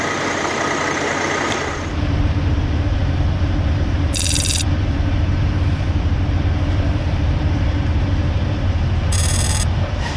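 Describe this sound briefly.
Heavy diesel truck engines idling.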